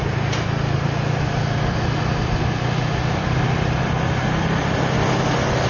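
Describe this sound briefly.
Motorcycle engine running under way, under a loud rushing noise.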